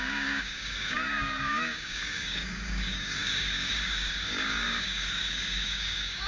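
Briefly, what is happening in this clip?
Kawasaki KX250F four-stroke single-cylinder dirt bike engine being ridden, revving up and dropping back again and again as the throttle is worked and gears change, over steady wind noise on the camera.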